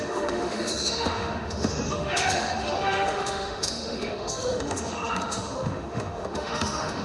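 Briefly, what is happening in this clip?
A basketball being dribbled and bouncing on a hardwood court during live play, with players calling out to each other, in a large, near-empty gymnasium.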